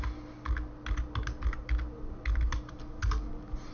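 Computer keyboard typing: a faint run of irregular keystroke clicks as a layer name is typed in.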